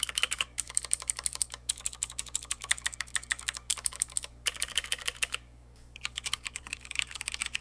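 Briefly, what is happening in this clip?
Typing test on the Havit mechanical keyboard with light tactile Huano Brown switches: a fast, steady run of keystroke clacks.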